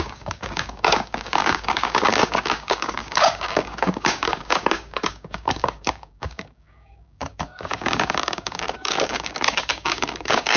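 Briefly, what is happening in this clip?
Inflated latex modelling balloons rubbing and squeaking under the fingers as they are twisted and tucked into shape. The sound comes as many short, irregular scrapes.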